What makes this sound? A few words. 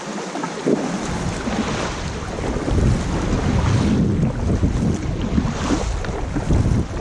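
kayak paddle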